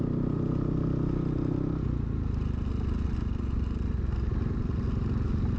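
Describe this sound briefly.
Motorcycle engine running while riding, with wind and road noise.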